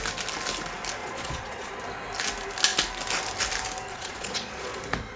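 Foil trading-card pack wrapper crinkling and rustling as hands open it and handle the cards, in uneven bursts near the start and again around three seconds in.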